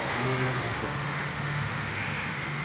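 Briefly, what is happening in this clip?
Road traffic on a wet road: a steady hiss with a low engine hum underneath.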